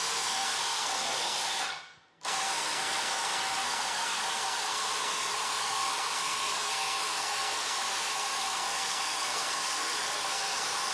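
Cordless impact driver hammering steadily as it drives a long screw into a thick timber beam. It stops briefly about one and a half seconds in, then starts again.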